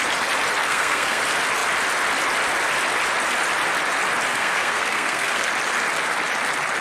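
Audience applause that breaks out suddenly and holds steady as a dense wash of clapping.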